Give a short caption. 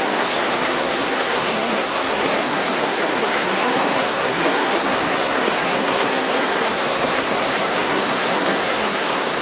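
Steady rush of running stream water, even and unbroken.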